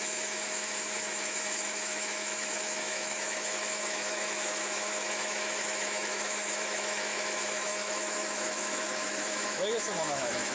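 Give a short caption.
ORPAT mixer grinder's motor running steadily with a high whine as its steel jar grinds a dry ingredient to a fine powder.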